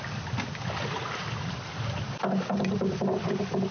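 Wind buffeting the microphone over sea and boat noise. About two and a half seconds in, a sudden rapid pulsing buzz with clicks starts from the Daido Hydra SW 1000 spinning reel and keeps going.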